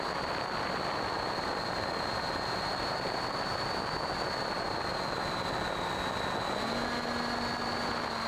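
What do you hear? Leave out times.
Bixler model plane's electric motor and pusher propeller heard through its onboard camera: a steady high whine over heavy wind rush in low flight.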